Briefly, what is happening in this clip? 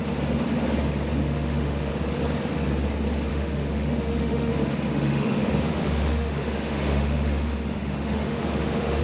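Twin Mercury Verado 250 V8 outboards running steadily at trolling speed, a constant low engine hum over the rush of wake water and wind.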